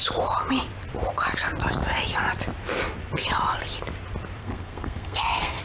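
A person whispering, in several short phrases with brief pauses between them.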